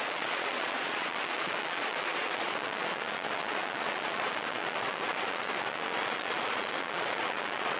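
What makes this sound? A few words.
running water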